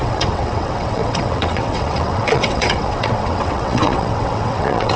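A few light clicks and taps from hands handling a battery charger and its clamp cables at a car battery, over a low steady background hum.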